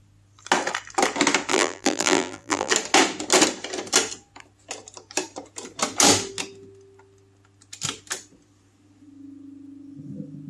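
Akai GXC-60D cassette deck being handled: a rapid run of plastic and metal clicks and clatters at the cassette door and tape well, a loud clunk about five and a half seconds in, and two more clicks a little later. A faint low hum rises near the end as the deck starts to play.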